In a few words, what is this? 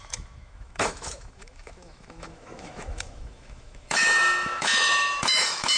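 gunshots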